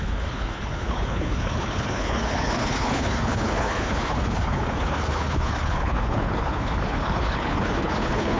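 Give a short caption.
Road traffic passing close by: cars and trucks driving past with tyre and engine noise.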